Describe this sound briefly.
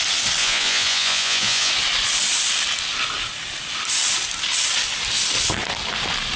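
Fine water spray hissing steadily onto green bean plants.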